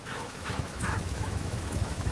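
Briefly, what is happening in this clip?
An eight-dog sled team running toward and past the listener on a packed snow trail.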